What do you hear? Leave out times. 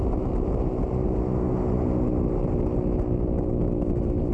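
Motorcycle engine running steadily while riding, its pitch drifting a little up and down.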